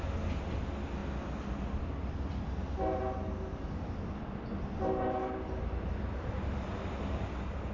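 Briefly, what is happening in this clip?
A diesel-hauled Long Island Rail Road train of bi-level coaches pulling away, its low rumble fading as it recedes.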